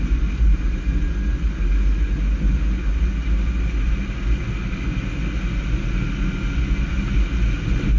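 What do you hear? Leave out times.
Steady low rumble of a moving vehicle.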